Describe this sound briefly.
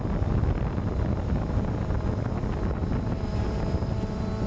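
DJI Phantom quadcopter's motors and propellers whirring in flight, picked up by the onboard camera, with wind rushing over the microphone. The motor hum shifts in pitch as the drone manoeuvres.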